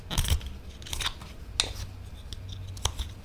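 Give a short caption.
Carving knife slicing and shaving hard black locust (Robinia) wood in short, irregular strokes, each cut a crisp scrape.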